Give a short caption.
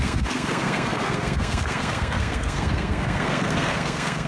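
Wind buffeting the microphone over sea water washing against a rocky shoreline, with a low steady drone underneath.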